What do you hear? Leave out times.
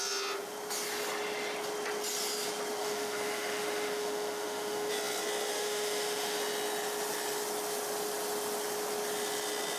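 CNC glass corner grinding machine at work.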